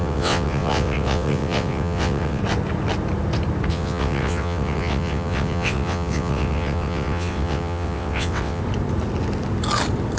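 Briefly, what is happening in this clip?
Close-miked chewing of a mouthful of rice and fried pork, with wet mouth clicks and small crunches throughout and a steady low hum underneath.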